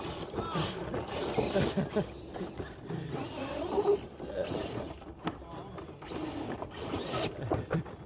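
1/10-scale RC rock crawlers driving and ramming into each other over twigs and leaf litter: electric motors and gearboxes whining, with irregular clicks and knocks as the trucks bump, roll over and scrabble across the sticks.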